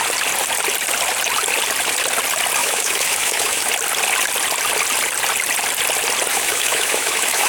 Chez Lemaitre, Saint-Pierre-la-Bourlhonne, Ruisseau
Creek, water, Auvergne
France, 17 August 2010, ~23:00